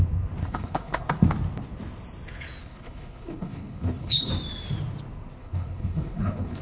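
Bare feet squeaking and thudding on a wooden stage floor: two short high squeaks that slide down in pitch, about 2.5 seconds apart, among soft footfalls and light knocks.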